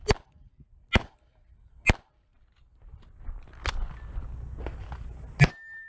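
Pistol shots: three about a second apart, then a pause of rustling and a few small clicks as the pistol is lowered and tilted for a magazine change, then one more shot.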